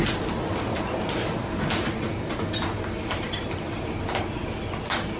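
A piece of clear tape torn from a desk tape dispenser at the start. Then a few light, scattered clicks and crinkles as paper is handled and taped, one sharper click near the end.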